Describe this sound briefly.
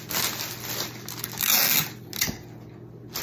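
Clear cellophane basket wrap crinkling and rustling as the wrapped basket is handled and lifted.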